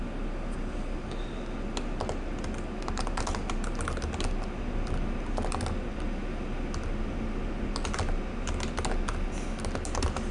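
Computer keyboard typing in several short bursts of keystrokes, with pauses between them.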